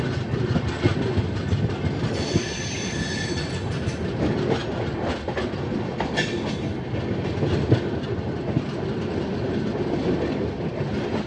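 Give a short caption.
Passenger express train running, heard from aboard.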